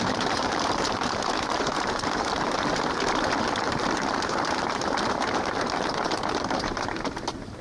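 Crowd applauding, a dense patter of many hands clapping that dies away shortly before the end.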